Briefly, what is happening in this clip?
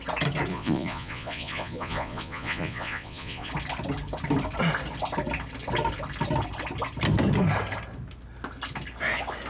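Water trickling and dripping from an opened PEX water line, mixed with small clicks and knocks of hands and a tool working the pipe fitting.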